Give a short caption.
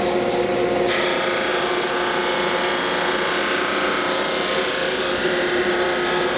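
Ryobi benchtop drum sander running with a dust collector, a steady machine hum.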